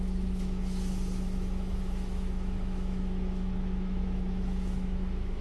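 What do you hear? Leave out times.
Scania K310UD double-decker bus running, with a steady engine and road rumble.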